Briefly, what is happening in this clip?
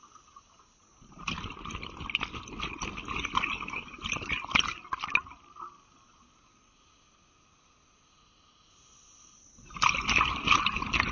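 Scuba regulator underwater.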